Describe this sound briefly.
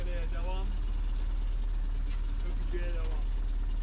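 Boat engine idling steadily.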